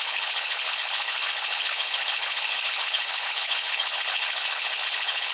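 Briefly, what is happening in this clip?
Bosch dishwasher's water spray heard from inside the tub during the rinse and heating stage: a steady, rattling hiss of water hitting the camera and racks.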